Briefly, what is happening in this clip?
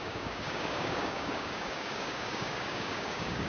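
Sea surf washing on a beach: a steady hiss of small waves that swells and eases slowly.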